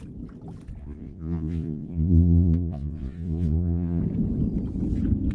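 Shallow floodwater splashing and sloshing as a man wades and hauls a fishing net through it by hand, with a low rumble underneath; the water noise is loudest a little past one and a half seconds in.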